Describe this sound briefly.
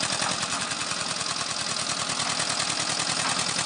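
Single-cylinder stationary diesel engine running with rapid, even exhaust beats as it is turned down to run slowly.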